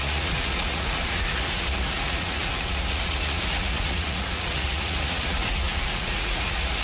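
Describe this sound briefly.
Heavy rain beating on a car's windshield and roof, heard from inside the moving car over the steady low rumble of the road and engine.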